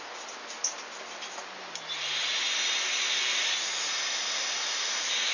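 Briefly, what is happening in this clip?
Heat gun blowing hot air over wet epoxy resin to pop surface bubbles and push the pigment.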